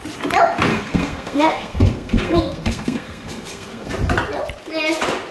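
Young children's voices in short non-word exclamations, with low thuds and knocks of kitchen drawers and cabinet doors being opened and shut.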